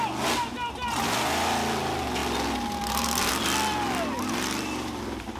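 Off-road rock-racing buggy engine revving hard in repeated bursts, its pitch rising and falling as it climbs a rock ledge, with spectators' voices shouting over it.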